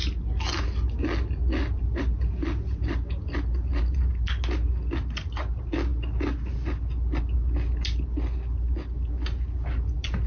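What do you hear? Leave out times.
Close-miked chewing and crunching of food, with many short wet mouth clicks and crackles, over a steady low hum.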